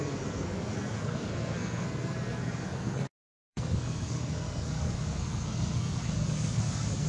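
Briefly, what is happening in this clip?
Steady outdoor noise with a strong low rumble.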